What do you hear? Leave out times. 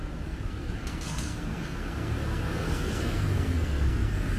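Street traffic: motor vehicles running past in a steady low rumble.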